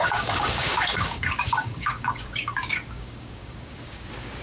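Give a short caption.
Water poured in a thin stream from a small glass cruet into a gold-coloured chalice, faintly trickling and dripping; this is the rinsing of the chalice after communion.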